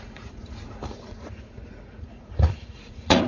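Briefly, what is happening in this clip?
Fabric bags being handled and unpacked in a small room: rustling, a zipper-like rasp and scattered knocks and taps.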